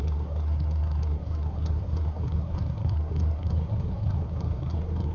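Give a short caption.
Ford Workmaster 641 tractor's four-cylinder gasoline engine idling steadily at low throttle just after starting. Its Marvel Schebler carburetor is at the initial settings, idle screw one turn out and main jet two turns out, and it idles nicely on them.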